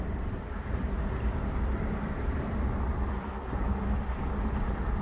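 Steady low rumble of engine and road noise inside the cab of a moving Chevrolet truck, with a constant low hum under it.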